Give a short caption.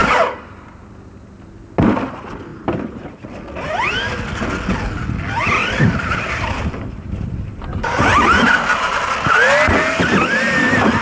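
Radio-controlled monster truck's motor whining up and down in repeated bursts of throttle, with dull thuds as the truck lands and bounces on the dirt.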